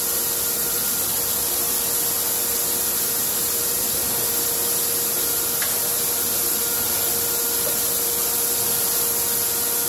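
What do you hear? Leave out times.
Cheese-plant processing machinery running: a steady, even noise with a constant hum.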